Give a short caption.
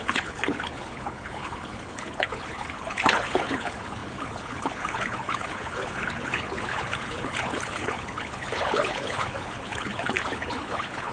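Steady trickling, splashing water sound from the race course, with many small splashes and a few sharper ones.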